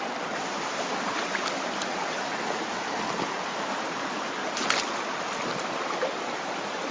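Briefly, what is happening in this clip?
Shallow stream water running steadily over rocks.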